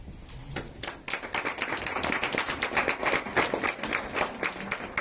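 A small audience clapping: the applause starts about a second in, builds to a dense patter of claps and thins out near the end.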